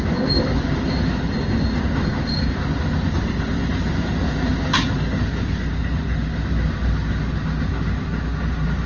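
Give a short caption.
Electric train heard from inside at the front, running steadily with a continuous low rumble of wheels on rail.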